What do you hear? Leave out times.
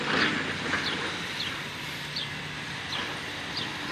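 Demolition excavator's engine running steadily.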